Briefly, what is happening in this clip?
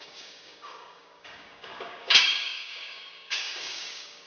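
Gym weights clanking: sharp metal clanks of barbell plates and a cable machine's weight stack, each ringing briefly.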